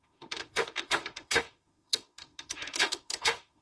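Small magnetic metal balls clicking sharply as they snap together and onto a cylinder built of the same balls: an irregular run of quick clicks with short gaps.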